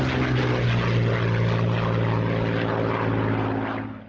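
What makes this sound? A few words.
aircraft engine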